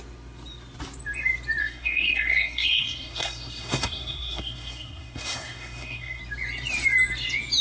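Several songbirds chirping and trilling in woodland, played back from a nature video through a speaker, with a few sharp clicks in the middle.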